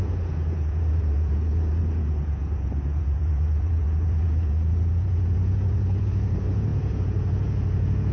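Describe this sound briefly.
A Raptor's engine running steadily at low speed as it drives along a dirt trail, a continuous low drone that rises and falls slightly in level.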